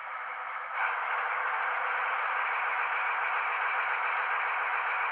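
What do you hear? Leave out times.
Piko N-scale BR 221 model locomotive's sound decoder playing diesel engine sound through its tiny onboard speaker.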